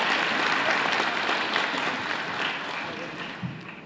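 Audience applauding: many hands clapping, dying away over the last couple of seconds.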